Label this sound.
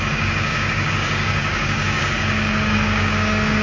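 engine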